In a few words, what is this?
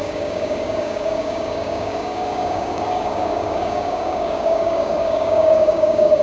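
soundtrack drone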